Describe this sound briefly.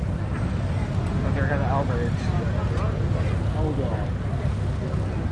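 A steady low engine drone, with faint voices of people talking nearby.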